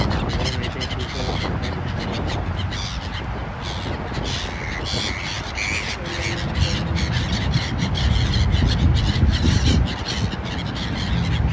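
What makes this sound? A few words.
gull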